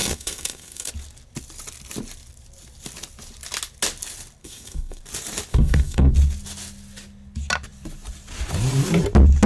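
Plastic wrap being torn and crinkled off a sealed box of sports cards, with scattered crackles and rustling. There are low thuds about six seconds in and again near the end as the box is opened and handled.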